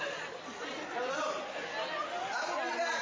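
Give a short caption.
Crowd chatter: many voices talking over one another at once in a large hall.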